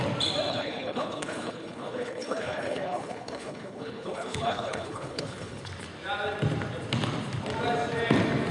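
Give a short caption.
Indoor futsal game: players' shouts and kicks of the ball echo around a large sports hall, with a few short squeaks of shoes on the wooden floor.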